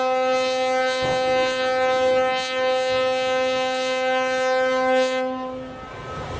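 Ship's horn sounding one long, steady blast that stops about five and a half seconds in, followed by a rushing noise.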